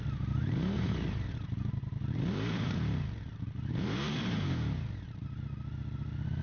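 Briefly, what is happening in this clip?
Indian FTR 1200's V-twin running through a Zard slip-on exhaust, blipped about a dozen times in quick succession. The pitch rises and falls with each rev.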